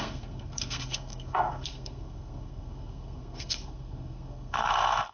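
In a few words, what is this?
power drill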